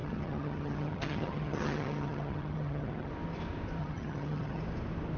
Unterbilk, Düsseldorf, Deutschland - Düsseldorf. Stadttor, elevators
Inside the Stadttor building. A huge and high glas architecture with an open centre. The sounds of elevators moving up and down in the open construction.
This recording is part of the intermedia sound art exhibition project - sonic states
soundmap nrw -topographic field recordings, social ambiences and art places